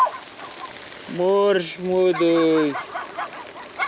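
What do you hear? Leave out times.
Short bursts of a person's voice.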